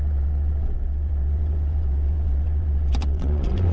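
Mitsubishi Pajero's diesel engine running steadily, heard from inside the car, with a few sharp clicks a little after three seconds and the engine revving up and down near the end. The driver says the engine takes gas by itself and has been running rough, and suspects something got wet in a water crossing.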